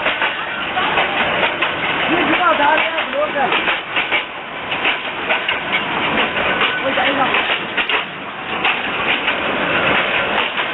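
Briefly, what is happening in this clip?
Passenger train moving alongside a platform, its wheels clacking on the rails, with people's voices mixed in.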